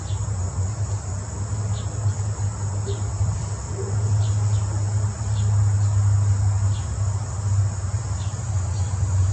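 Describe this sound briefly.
Steady high-pitched insect chorus, like crickets, over a steady low hum.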